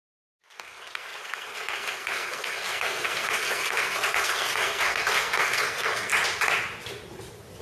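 Audience applauding, many hands clapping, cutting in suddenly just after the start and dying down about a second before the end.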